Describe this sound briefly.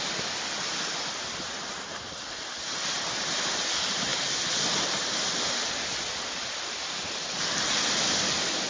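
Small Lake Huron waves breaking and washing up onto a sandy, pebbly beach.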